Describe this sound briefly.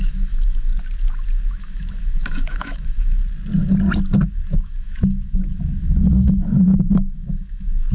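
Water sloshing and gurgling around an action camera held in or under shallow seawater, heard muffled, with a constant low rumble.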